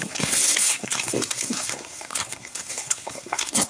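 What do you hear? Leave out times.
A French bulldog at close range, nosing and snuffling about a mat, with irregular short crunches and clicks as it bites and chews Chinese cabbage.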